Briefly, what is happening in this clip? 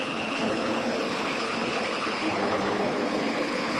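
Steady, loud whooshing drone of a dyno cell's air-moving fans, with a faint high whine drifting slowly lower in pitch.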